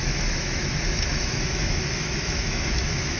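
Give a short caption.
Steady rumble of a car driving, heard from inside the cabin: engine and tyre noise on a snow-covered road.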